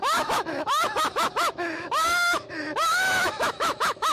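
A person laughing hysterically in loud, high-pitched bursts, about four or five a second, broken twice by a longer squealing held note in the middle.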